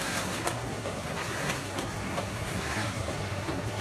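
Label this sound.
die-cutting press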